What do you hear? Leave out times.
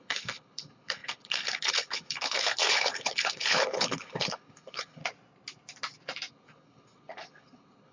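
Foil wrapper of a 2021-22 Donruss basketball card pack being torn open and crinkled.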